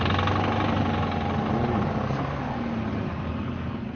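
Engine of a stopped truck idling close by, a steady hum with a fine fast pulse that slowly grows quieter.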